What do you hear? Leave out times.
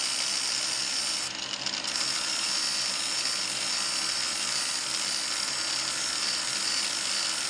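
Electric grinder running with a steady hum.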